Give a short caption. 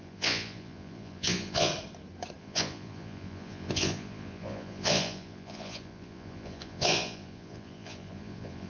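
Sharp plastic clicks from a toy tool being pressed and worked against a plush toy.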